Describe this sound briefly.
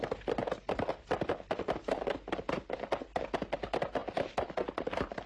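Horses galloping: a fast, dense clatter of hoofbeats.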